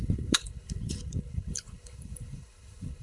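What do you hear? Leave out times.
A metal spoon scooping and stirring in a plastic cup of black bean sweet soup: sharp clicks of the spoon against the cup now and then, over a run of low, irregular thumps. A faint steady hum underneath.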